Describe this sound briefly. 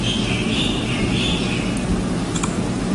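A few faint, widely spaced clicks of calculator keys being pressed, over low room hiss.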